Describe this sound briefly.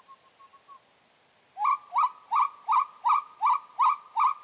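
Whistled calls in the uru (spot-winged wood-quail) pattern.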